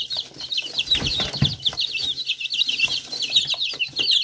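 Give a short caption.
A brood of young chicks peeping, many short high chirps overlapping almost without a break, easing off briefly a few times. Scattered light taps sound among the peeps.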